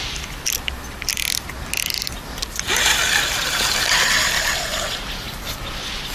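Fishing reel being worked after a cast: a sharp click, then two short bursts of rapid ratcheting ticks, followed by a soft hiss.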